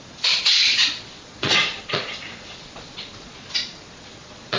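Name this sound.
kitchen clinks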